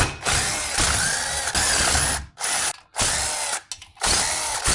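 DeWalt cordless impact driver hammering as it backs out the bolts of a small engine's crankcase cover plate. It runs in several bursts of a second or two, with short pauses between.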